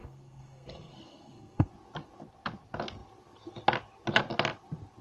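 Light clicks and taps at irregular intervals, with a quick cluster of them a little past the middle: small plastic toys being handled and knocked together.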